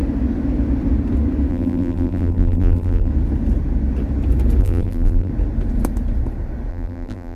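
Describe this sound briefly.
A car driving with a steady low rumble of road and engine noise.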